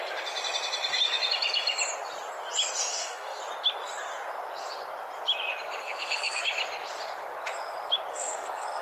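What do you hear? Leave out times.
Several songbirds singing and calling over one another, with many short chirps and repeated rapid trills, over the steady rush of a creek.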